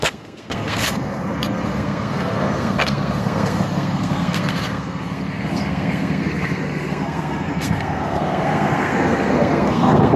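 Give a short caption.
Road traffic passing, including a semi-truck pulling a flatbed trailer.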